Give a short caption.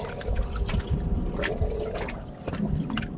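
Water lapping and trickling against a small fishing boat's hull, with scattered knocks and clicks of fishing tackle being handled on the deck.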